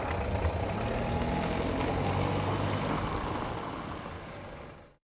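A Citroën minivan's engine running as the car pulls away and drives off, fading gradually before the sound cuts off suddenly about four and a half seconds in.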